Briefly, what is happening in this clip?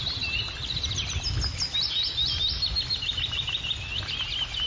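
Small songbirds chirping and singing.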